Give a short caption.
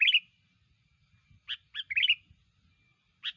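Sooty-headed bulbul (kutilang) calling over and over, a chatty lure call of the kind used to draw in wild bulbuls.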